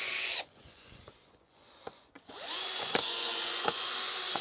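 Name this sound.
cordless drill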